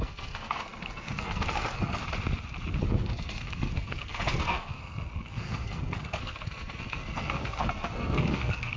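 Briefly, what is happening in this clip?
Wind buffeting the microphone: a continuous low rumble that rises and falls.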